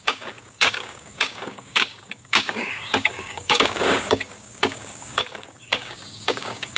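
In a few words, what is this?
pick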